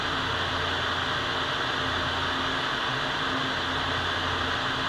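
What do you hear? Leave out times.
Paint spray booth's ventilation fan running.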